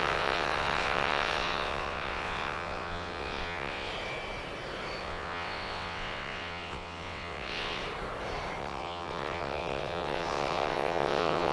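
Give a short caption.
Draken International A-4 Skyhawk jet engine noise.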